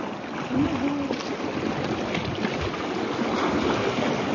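Sea water washing and splashing against shoreline rocks, a steady rushing wash.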